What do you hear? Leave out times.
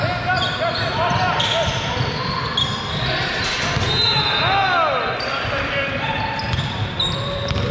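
Basketball game on a hardwood court: a ball bouncing, with short knocks and indistinct players' voices calling out, echoing in a large hall.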